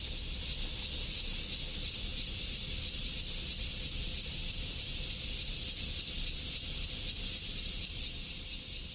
汴洲公園, Taoyuan Dist. - in the park
in the park, Cicada cry, Face funeral home, traffic sound